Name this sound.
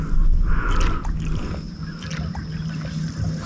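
fish splashing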